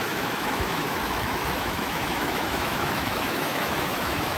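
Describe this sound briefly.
Shallow mountain creek rushing steadily over rocks and small riffles.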